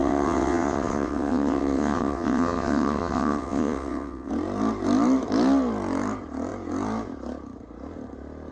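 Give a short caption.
Kawasaki dirt bike engine.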